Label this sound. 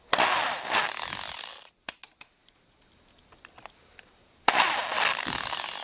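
electric drill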